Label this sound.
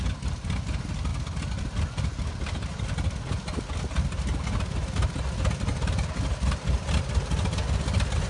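tractor engine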